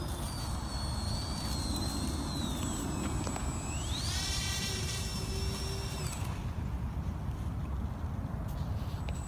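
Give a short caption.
Twin propeller motors of a radio-controlled OV-10 Bronco model landing and taxiing.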